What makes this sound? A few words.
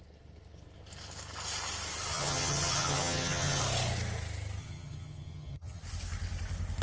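UTV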